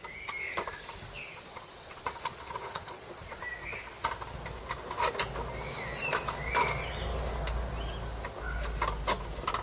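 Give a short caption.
Metal air filter housings being handled and fitted back onto an MGB's twin carburettors: scattered clicks, knocks and light metallic rattles.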